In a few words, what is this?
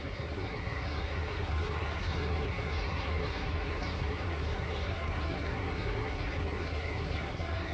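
diesel locomotive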